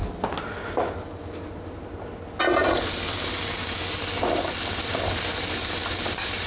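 Chopped onion scraped from a plate into hot oil in a frying pan. The oil starts sizzling suddenly about two and a half seconds in and keeps up a steady sizzle, with a few short scrapes of the slotted spoon against the plate.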